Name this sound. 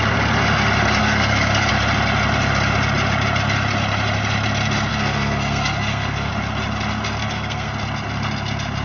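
tractor engine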